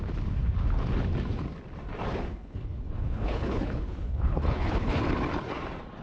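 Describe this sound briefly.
Wind buffeting the microphone during a fast ski descent, a heavy low rumble.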